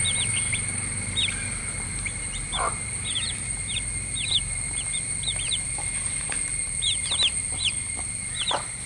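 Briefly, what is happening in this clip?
Baby chicks peeping over and over, each peep a short, quickly falling note, with a steady high-pitched buzz underneath.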